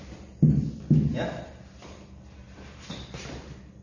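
A man says a couple of short words about half a second and a second in. Fainter scuffs of shoes on a gym floor follow as he steps through the form.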